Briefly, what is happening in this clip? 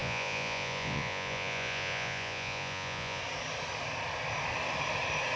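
Airbus A320's twin jet engines running at taxi power as the airliner taxis.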